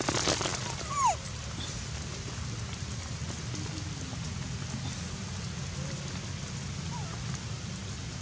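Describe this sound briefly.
Steady rain falling on forest foliage.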